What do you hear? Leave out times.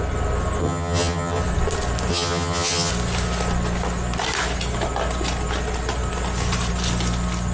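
Trading-card packs and cards being handled on a table.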